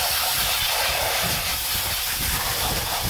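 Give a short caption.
Pressure washer jet blasting foamed degreaser off a dirty truck wheel and tyre: a loud, steady spray hiss.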